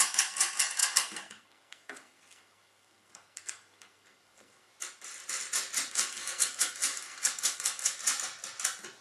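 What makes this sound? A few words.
screws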